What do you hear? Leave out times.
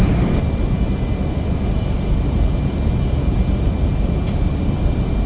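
Cabin running noise of a Yamagata Shinkansen Tsubasa train.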